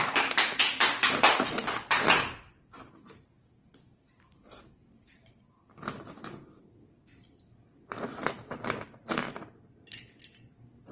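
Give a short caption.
A cardboard box of slate pencils being handled and opened, with scattered taps and rustles.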